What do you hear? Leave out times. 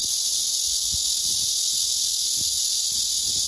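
Male black cicadas (Cryptotympana atrata) singing.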